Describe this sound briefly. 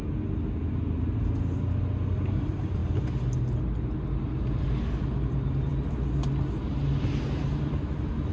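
Car driving on a wet road, heard from inside the cabin: a steady low engine and road rumble, with a few faint clicks.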